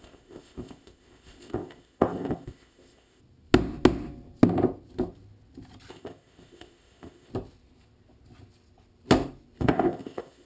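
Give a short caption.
Plastic pipe frame being assembled by hand: pipes and elbow fittings knocking on a wooden bench, clattering together and rubbing through a fabric sleeve, in irregular bursts with short pauses.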